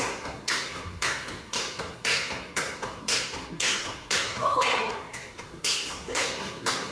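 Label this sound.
tapping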